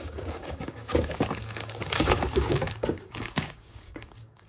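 Packaging of a protein-powder parcel being handled and torn open, with crinkling and ripping, busiest in the middle and dying down near the end.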